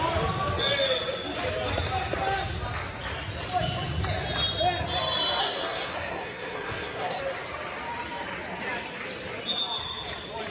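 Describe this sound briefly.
Volleyball play in a gymnasium: a volleyball bounced on the hardwood floor and struck, with repeated sharp knocks and short high squeaks of sneakers on the floor, echoing in the large hall.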